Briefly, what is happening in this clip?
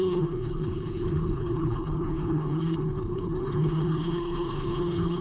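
Engine of a front-wheel-drive hornet-class dirt track race car running hard at fairly steady revs, heard from inside the car.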